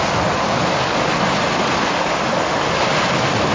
Plaża dla psów w Brzeźnie, Przemysłowa, Gdańsk, Polska - Sea Waves On a Rocky Shore
This recording was made with a Sony PCM-D100 handheld placed on a Rycote suspension. On top of a standard Sony windshield, I have placed Rycote BBG Windjammer. It was a fairly windy afternoon.